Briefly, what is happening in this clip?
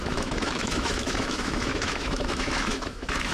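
Electric mountain bike's tyres rolling fast over a rocky gravel trail, with a constant crunching rattle of stones and bike parts, wind buffeting on the camera, and a faint steady hum underneath.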